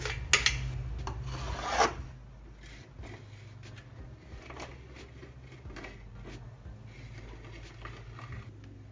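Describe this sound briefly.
Rough scraping and rubbing against a wooden door jamb.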